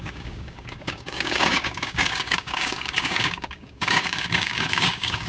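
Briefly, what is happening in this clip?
Plastic shopping bag and crinkly tortilla-chip bag rustling and crackling as the chip bag is pulled out and handled, in two long stretches with a brief pause between them.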